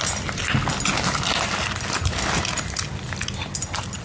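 A cocker spaniel eating a carrot on a hard floor: faint, scattered crunches and clicks.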